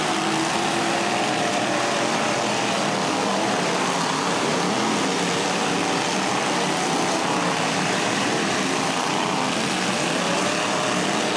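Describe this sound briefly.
Several demolition-derby truck engines running hard at once, revving up and down unevenly as the trucks drive and manoeuvre.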